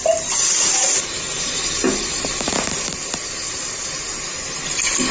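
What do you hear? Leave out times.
Liquid poured from a plastic bowl into a steel cup.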